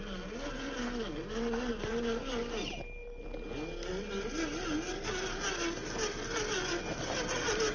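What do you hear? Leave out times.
A 1:10 scale Reely Free Men RC rock crawler's electric motor and gears whining as it crawls over rocks, the pitch rising and falling over and over with the throttle.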